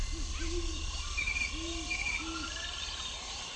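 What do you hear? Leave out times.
Forest ambience of birds and insects: a steady high insect hiss under scattered bird chirps.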